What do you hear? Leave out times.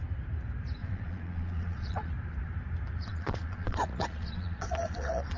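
Hens clucking quietly in short calls.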